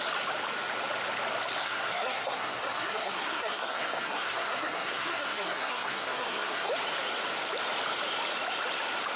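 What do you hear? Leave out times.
Running water of a trickling stream, with one steady high tone held over it throughout: a Rife frequency tone. Faint short high chirps come and go above the water.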